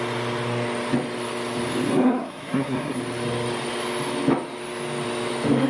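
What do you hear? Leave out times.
Airrobo pet grooming vacuum running steadily, a loud motor hum close to the microphone, with a few brief louder bumps as the brush head is drawn through the cat's fur.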